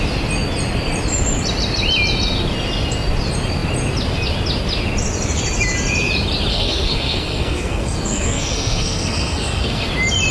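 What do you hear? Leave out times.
A chorus of wild birds singing and calling at once.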